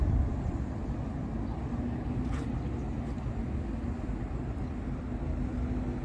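Street traffic: a steady low rumble of passing vehicles, with a faint steady hum joining about one and a half seconds in and a short hiss about two seconds in.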